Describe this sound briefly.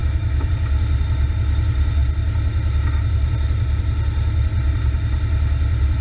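Side-by-side off-road vehicle's engine running at a steady idle, heard from inside the cab as a loud, even low rumble.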